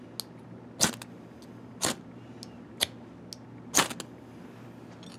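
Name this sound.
ferro rod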